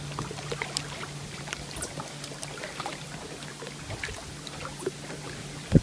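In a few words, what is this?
water lapping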